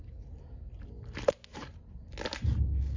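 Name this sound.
slime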